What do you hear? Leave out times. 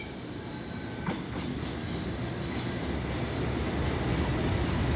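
English Electric Class 37 diesel locomotive approaching and passing.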